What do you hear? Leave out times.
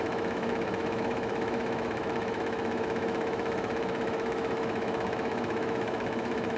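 Cine film projector running steadily: an unbroken mechanical whirr with a constant hum tone, no change in speed or level.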